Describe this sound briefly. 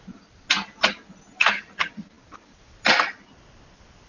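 Scattered clicks of a computer keyboard and mouse as text is typed and an item selected: about ten sharp clicks, several in close pairs, with pauses between.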